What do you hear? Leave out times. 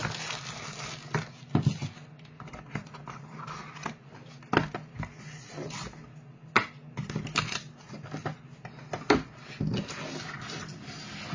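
Plastic film crinkling and cardboard packaging rustling and scraping as a small box is unpacked by hand, with irregular knocks and taps as pieces are lifted out and set down, over a low steady hum.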